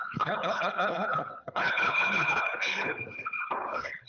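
Audio looping back through a video call: a steady high feedback whistle held over warbling, distorted echoes, with a short break about one and a half seconds in.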